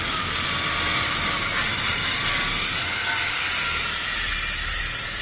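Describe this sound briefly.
Cushman Trackster tracked utility vehicle driving across a field, its engine running steadily under load.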